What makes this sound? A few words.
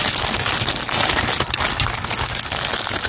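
plastic wrapper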